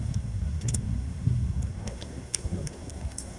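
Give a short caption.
Firewood crackling in a small steel box camp stove: faint, sparse, irregular pops and snaps over a low rumble.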